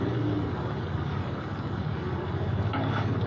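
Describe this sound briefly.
Metal scraper and knife chopping shawarma meat on a steel flat-top griddle.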